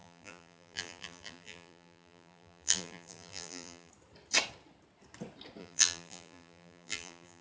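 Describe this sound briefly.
Close-up eating sounds.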